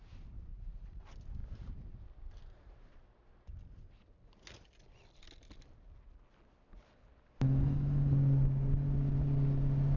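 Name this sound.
outboard motor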